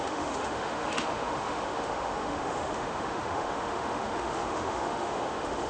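Steady outdoor wind rustling through the lakeside reeds, with a few faint high chirps and ticks over it.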